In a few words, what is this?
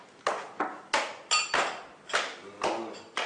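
knocking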